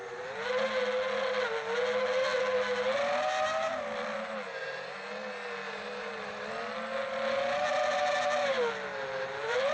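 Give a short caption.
Quadcopter motors and propellers whining, heard from the quad's own onboard camera, the pitch rising and falling with the throttle.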